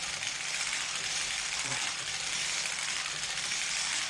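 NZAK hand-cranked circular sock knitting machine being turned, its cylinder and ribber needles clicking in a steady, rapid metallic clatter as it knits ribbing.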